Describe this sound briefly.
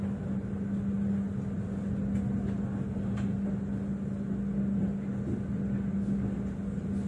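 Argo Bromo Anggrek passenger train running, heard from inside a carriage: a steady low hum over rumbling noise. A few sharp knocks sound through it.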